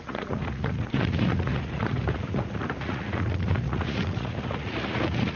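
Artillery bombardment: a dense, continuous rumble of many overlapping gun blasts and shell bursts, building up about half a second in.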